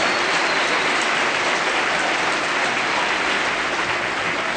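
Audience applauding, a steady dense patter of clapping that slowly eases off.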